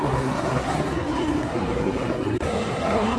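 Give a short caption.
Sidecar motocross outfits racing, their engines revving up and down over and over as they pass and accelerate out of corners.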